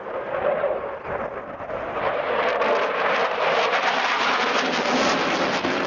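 Saab Gripen C fighter's single Volvo RM12 jet engine, loud, its roar swelling about two seconds in into a harsh crackling rasp as it passes.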